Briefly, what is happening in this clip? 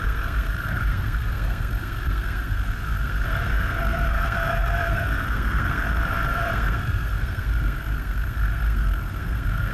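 Wind rushing over the camera microphone in paraglider flight: a steady low rumble with a steady higher hiss above it.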